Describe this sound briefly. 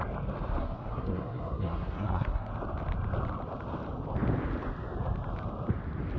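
Wind buffeting a mouth-mounted GoPro Hero 7 Black and water rushing under a surfboard as it rides along a breaking wave, a steady rough noise with faint crackles of spray.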